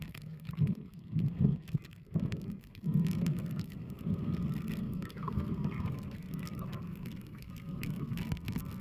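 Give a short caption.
Muffled underwater rumble and gurgling of moving seawater picked up by a smartphone's microphone while submerged, uneven and full of small knocks and bumps.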